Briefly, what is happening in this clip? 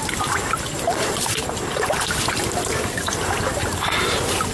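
Water sloshing and splashing as a person wades through shallow floodwater and hauls a fishing net out of it.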